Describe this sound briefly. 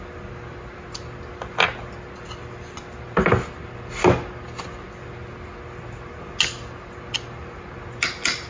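Irregular sharp clicks and knocks of a wooden shooting board, a metal hand plane and a small steel screwdriver bit being handled and set down on a wooden bench, about a dozen in all.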